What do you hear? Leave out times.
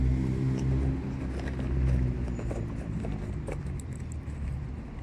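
An engine running out of sight.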